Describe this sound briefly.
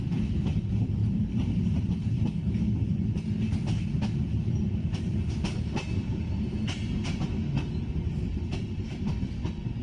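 Bangladesh Railway passenger train running along the track, heard from aboard the carriage: a heavy rumble of wheels on rails.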